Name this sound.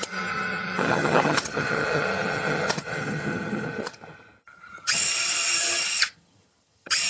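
drill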